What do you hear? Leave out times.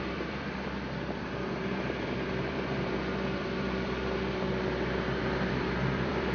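RK 55 compact tractor's diesel engine running steadily as the tractor drives toward the listener, growing gradually louder as it nears.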